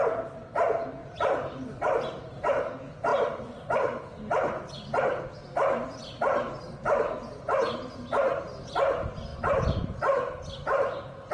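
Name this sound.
dog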